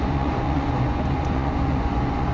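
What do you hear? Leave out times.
Baldwin-Lima-Hamilton RS-4-TC 48-ton diesel-electric locomotive's engine idling steadily: an even, loud low rumble with a steady whine over it.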